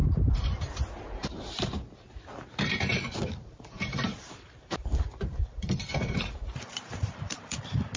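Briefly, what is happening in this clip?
Wood campfire crackling.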